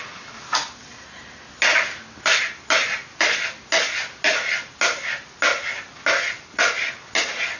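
Fingers tapping the base of an upturned plastic mixing bowl to knock out the last of the sauce: one tap about half a second in, then a steady run of sharp taps about two a second.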